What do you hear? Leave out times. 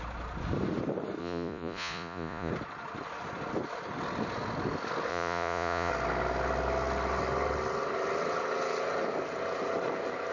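Engines of an armored Suburban and a 5-ton truck with an 8.3-litre Cummins turbo diesel running hard under load as the two pull against each other on a tow strap.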